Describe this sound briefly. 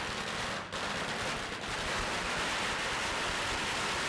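Strings of Chinese firecrackers going off in a dense, rapid crackle of bangs.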